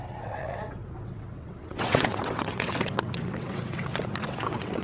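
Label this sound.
goat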